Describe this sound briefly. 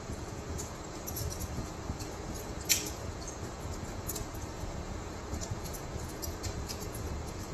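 Wood fire burning in a fireplace: irregular small crackles and a few sharper pops over a low, steady rumble of the flames.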